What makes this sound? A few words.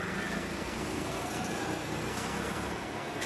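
go-kart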